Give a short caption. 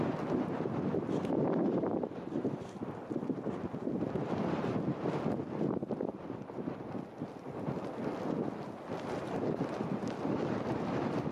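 Footsteps crunching through snow at a walking pace, a steady run of soft impacts, with wind on the microphone.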